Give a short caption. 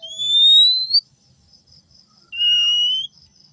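Male Oriental magpie-robin singing.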